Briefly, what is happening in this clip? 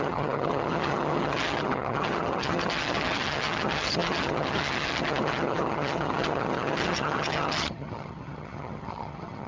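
Wind buffeting the microphone of a camera on a bicycle riding fast down a mountain highway, heard as a loud, steady rushing noise.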